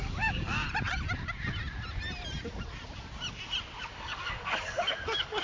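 A flock of seagulls squawking, many short rising-and-falling calls overlapping one another as they compete for scraps of pizza.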